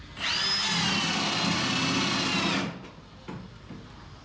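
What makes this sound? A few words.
power drill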